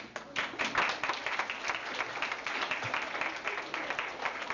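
Audience applause: many hands clapping, breaking out about a third of half a second in.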